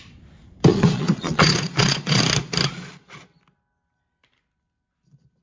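Impact wrench hammering for about two seconds, spinning off the nut that holds the pulley on a mower deck spindle.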